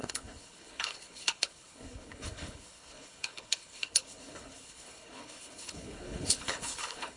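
Scattered sharp metallic clicks and clinks of a socket wrench and extension working on the bolts that hold an automatic transmission's oil filter, with two stretches of low muffled handling noise.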